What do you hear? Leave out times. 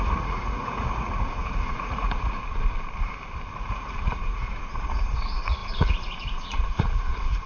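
Mountain bike running fast down a dirt trail: tyres rumbling over the ground, with repeated knocks and rattles from the bike over bumps and a steady high hum on top.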